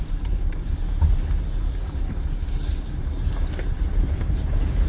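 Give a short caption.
Low, steady rumble of an off-road vehicle driving slowly over a rough dirt trail, heard from inside the cabin, with scattered clicks and rattles from the bumps.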